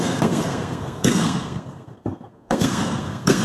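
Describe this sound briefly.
Consumer aerial fireworks bursting in quick succession.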